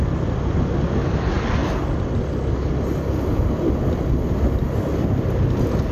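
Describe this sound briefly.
Motorbike ride: a steady rush of wind on the microphone over the low running of the bike's engine, with three brief louder whooshes.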